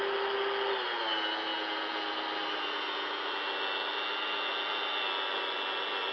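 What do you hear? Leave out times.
Harbor Freight angle grinder spinning a buffing wheel, a loud steady motor whine with rubbing noise.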